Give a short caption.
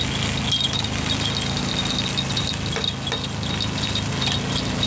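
Light metallic clicking and clinking of takoyaki picks against the cast-iron takoyaki grill pan, many small taps at an irregular pace, over a steady low hum.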